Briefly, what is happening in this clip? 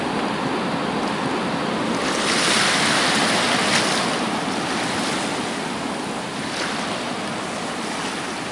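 Surf washing ashore: a steady rushing wash of waves that builds, holds and eases off.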